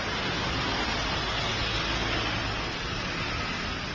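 Traffic moving through heavy rain on a wet road: a steady hiss of rain and tyres on water over a low engine rumble, swelling a little about two seconds in and easing off towards the end.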